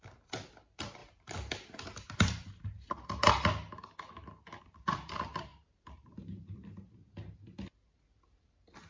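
Plastic highlighter pens and their clear plastic case being handled: a busy run of clicks, clacks and rattles as the pens knock together and are slotted into a plastic pen holder, thinning out to a few light taps, with one faint tap near the end.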